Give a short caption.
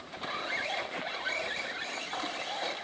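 RC truck's motor and drivetrain whining as it climbs a dirt slope, the pitch rising and falling with the throttle.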